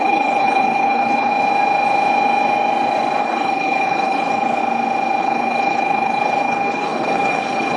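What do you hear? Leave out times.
N700-series Shinkansen train pulling out along the platform.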